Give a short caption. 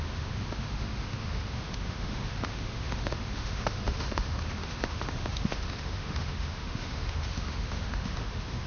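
Steady rain falling on wet ground and leaves.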